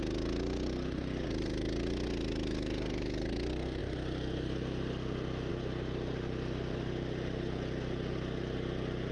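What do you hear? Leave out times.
Gasoline engine of a walk-behind stump grinder running hard.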